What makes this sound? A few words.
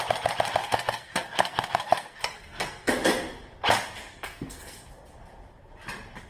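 airsoft gun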